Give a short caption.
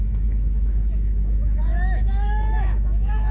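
Voices shouting loudly at a track race.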